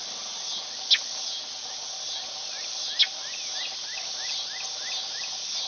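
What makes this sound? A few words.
insects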